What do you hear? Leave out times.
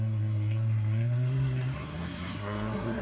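McLaren 720S's twin-turbo V8 pulling away.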